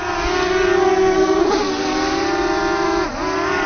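DJI Mavic Air quadcopter hovering low and close, its four propellers giving a steady whine made of several pitches. The pitch dips briefly about halfway through and again near the end as the motors change speed.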